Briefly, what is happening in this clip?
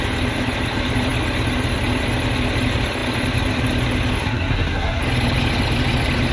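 Crane truck's engine idling steadily while the UNIC truck-mounted crane's boom is worked.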